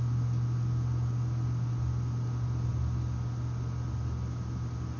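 A steady low hum, with faint high steady tones above it and no distinct tool clicks or knocks.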